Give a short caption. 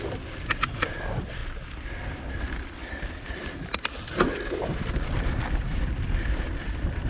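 Mountain bike ridden fast over rocky dirt trail, heard from a camera on the bike: a steady rumble of tyres and wind on the microphone, with frequent sharp rattles and clicks as the bike bounces over stones.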